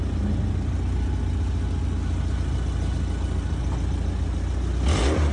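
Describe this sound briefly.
Suzuki Jimny Katana's F10A four-cylinder carburetted engine idling steadily and smoothly after an engine overhaul, with no ticking knock.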